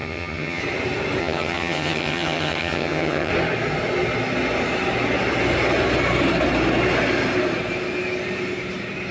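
Engine noise of a passing vehicle, building gradually to its loudest about six and a half seconds in and then fading.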